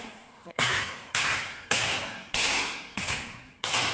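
A hammer striking a chisel into the cement mortar bed under lifted ceramic floor tiles: six regular blows, about one every 0.6 s, each ringing briefly in a small room.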